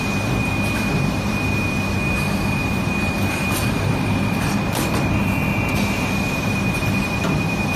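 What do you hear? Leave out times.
Garment-factory machinery running.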